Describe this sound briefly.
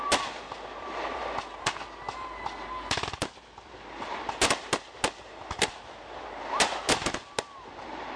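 Aerial fireworks launching and bursting overhead.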